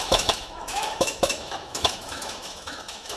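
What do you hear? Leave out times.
Airsoft guns firing in bursts of rapid sharp clicks with metallic clinking.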